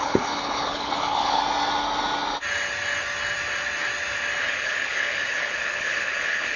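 Handheld electric heat gun blowing steadily to heat and soften a racquet's plastic bumper guard and grommet strip. About two and a half seconds in the sound cuts for an instant and resumes with a higher-pitched whine.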